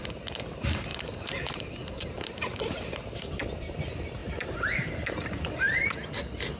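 Scattered light clicks and taps of cooking utensils and dishes, with two short rising chirps about four and a half and five and a half seconds in.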